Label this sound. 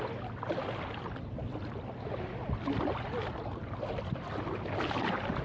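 water splashing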